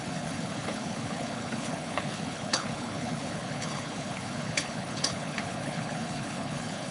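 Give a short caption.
Honey and rose-petal syrup simmering in a nonstick frying pan: scattered small pops of bubbling over a steady low hum, with a wooden spatula stirring now and then.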